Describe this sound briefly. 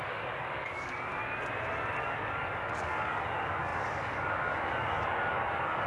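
Airbus A321 jet engines at takeoff thrust on its departure roll.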